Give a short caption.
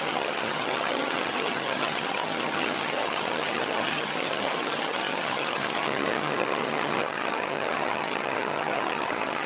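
Shallow river running over rocks in small rapids.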